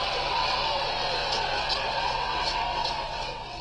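Rugby crowd cheering with some scattered clapping as a try is scored, a steady wash of noise, heard through a computer's speaker and picked up by a phone.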